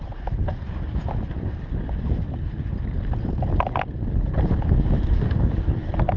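Mountain bike rolling fast over a dirt singletrack, wind noise on the microphone over the rumble and rattle of tyres and frame. A couple of short, higher sounds cut in about three and a half seconds in and again near the end.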